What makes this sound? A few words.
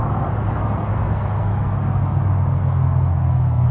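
engine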